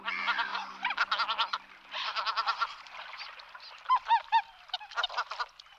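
Domestic geese honking in a rapid, overlapping run of calls, with a few of the loudest honks about four seconds in, tailing off near the end.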